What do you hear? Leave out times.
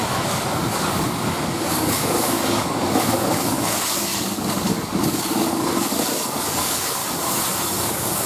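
Loaded coal hopper cars of a freight train rolling past, steel wheels running steadily on the rails.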